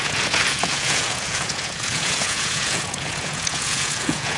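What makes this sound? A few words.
food mixing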